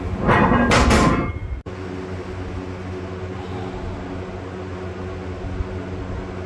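A loud clatter about a second long that cuts off sharply, followed by a steady low hum.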